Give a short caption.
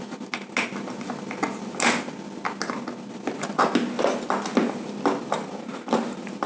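Small screwdriver turning the terminal screw of a plastic two-way switch to clamp a wire, with the plastic switch and fan regulator handled and set down on a hard surface: a run of light, irregular clicks and taps.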